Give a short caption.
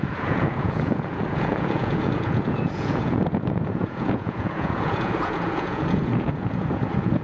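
Wind rushing and buffeting over the microphone on a moving bicycle: a continuous rushing with frequent short, gusty thumps.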